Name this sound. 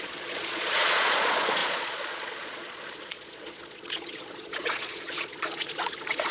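water splash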